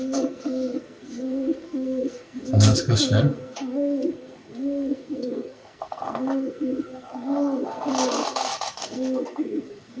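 Birds cooing over and over in a steady run of low, repeated calls. A few knocks come about two and a half seconds in, and a short scratchy noise comes near the end.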